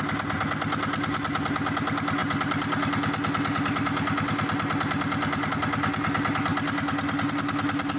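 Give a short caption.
A small outrigger fishing boat's motor running steadily at one constant pitch.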